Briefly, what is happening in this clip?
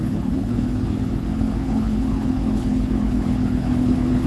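A motor vehicle engine running with a low, steady hum that grows gradually louder.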